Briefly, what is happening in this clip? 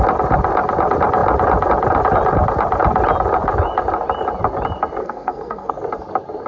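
Homemade windmill scarecrow made from a 6-litre plastic bottle spinning on a steel wire in the wind, making a rapid rattling clatter over a buzzing hum. This is the noise meant to repel birds and moles.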